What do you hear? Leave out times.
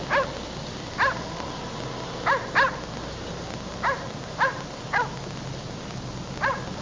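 A dog barking faintly: about a dozen short yaps, each falling in pitch, at uneven intervals.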